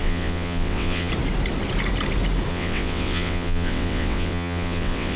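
Kayak being paddled: the paddle blade dipping and small splashes and drips of water, scattered irregularly, over a steady low rumble.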